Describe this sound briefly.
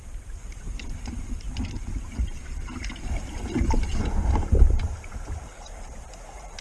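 Underwater sloshing and rumbling of shallow surf, heard through an underwater camera housing, with bubbles and small knocks.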